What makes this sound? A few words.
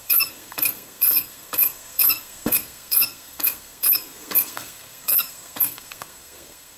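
camera lens motor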